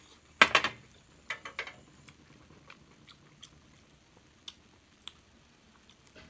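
Clinks of ceramic tableware while eating a hot pot. One sharp clink comes a little over half a second in and a few more ring out around one and a half seconds in, followed by light scattered clicks of chopsticks and a metal ladle against the bowl and the clay pot, with some chewing.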